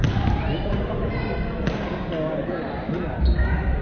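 Badminton rackets striking shuttlecocks: two sharp cracks, one just after the start and one a little before the middle, with fainter hits from other courts, over the chatter of players in a large, echoing sports hall.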